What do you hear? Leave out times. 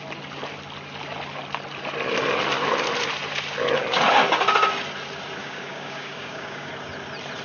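Animal cries during an African wild dog attack on an antelope in shallow water, in two loud bouts.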